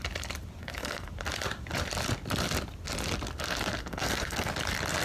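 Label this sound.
plastic bag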